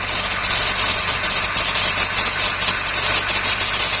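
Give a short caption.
New Holland TS115A tractor's diesel engine idling steadily.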